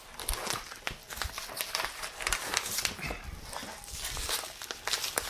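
Bubble wrap and a cardboard box being handled as filament refill spools are unpacked: irregular crinkling, crackling and rustling, with a few low thumps.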